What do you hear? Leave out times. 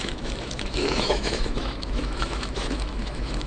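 Biting, crunching and chewing of a crisp, flaky pastry bun stuffed with green peppers and century egg, with sharp crackles of the crust throughout.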